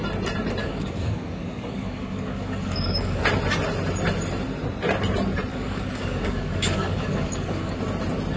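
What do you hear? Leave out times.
Caterpillar 312D hydraulic excavator's diesel engine running steadily as the machine travels and swings on its steel crawler tracks.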